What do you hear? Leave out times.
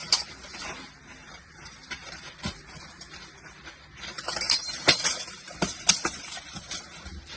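Sword blows landing on shields and plate armour in armoured combat sparring.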